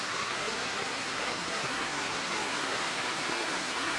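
Waterfall rushing in a steady, even roar of falling water.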